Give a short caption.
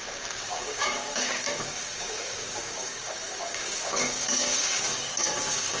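Prawns, onions and green chillies sizzling in hot oil in a pan while being stir-fried, with a steady hiss and several scraping, clattering strokes of the stirring utensil against the pan.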